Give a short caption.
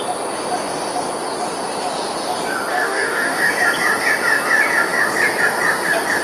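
Birds calling.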